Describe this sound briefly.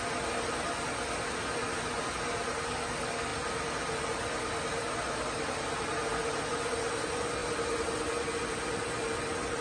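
Sawmill machinery with its log carriage running steadily: a continuous mechanical hum and hiss with a faint steady whine, unchanging in level.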